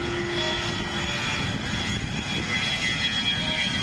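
The twin General Electric TF34 turbofan engines of an A-10C Thunderbolt II whine as the jet rolls along the runway. A high steady whine sinks slowly in pitch over a low rumble.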